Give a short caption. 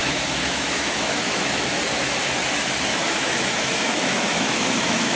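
Hard-surface spinner tool cleaning tile grout: a steady, loud rush of water jets spraying under the spinning head and vacuum suction pulling the dirty water back up the hose.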